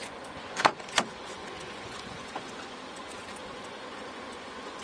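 Driver's door of a 2013 FAW V5 being opened: two sharp clicks about a second in, a third of a second apart, as the outer handle is pulled and the latch releases, over steady background noise.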